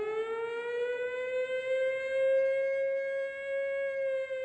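Air-raid siren winding up in a rising wail. It holds its pitch for a couple of seconds, then begins to wind down slowly near the end.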